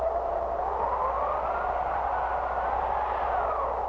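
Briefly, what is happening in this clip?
Howling wind on a film soundtrack.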